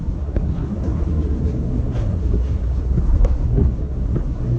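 Scattered sharp knocks of a tennis ball being struck and bouncing on a clay court, over a steady low rumble with a humming tone that fades out about halfway through.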